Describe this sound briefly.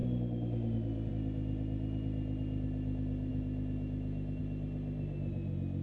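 Nissan GT-R R35's twin-turbo V6 firing up through a full stainless T1R downpipe, Y-pipe and 90R cat-back exhaust, flaring and settling quickly to a steady idle.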